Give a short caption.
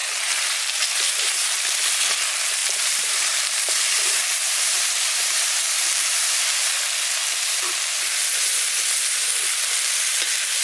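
Chicken feet frying in hot oil in a wok, a steady sizzle with small crackles, as they are stirred with a metal spoon.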